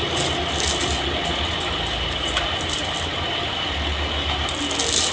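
Sawmill machinery running steadily with a low hum and a thin high whine, a sharp knock just after the start, and a few short hissing bursts, the loudest near the end.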